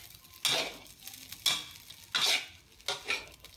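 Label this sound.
wok spatula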